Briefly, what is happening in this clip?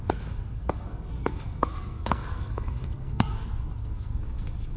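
Pickleball rally: repeated sharp pops of paddles striking the hollow plastic ball, some loud and close, others fainter, with voices in the background.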